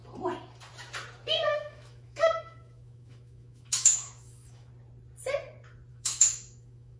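A woman calling a puppy with a few short, high-pitched wordless vocal sounds, followed by two pairs of sharp clicks about two seconds apart.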